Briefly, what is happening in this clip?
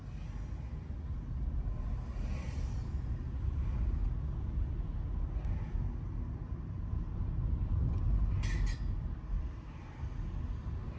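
Road noise of a car driving through city traffic.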